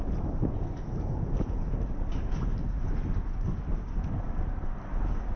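Wind buffeting the microphone: a loud, wavering low rumble, with a few faint knocks in the first half.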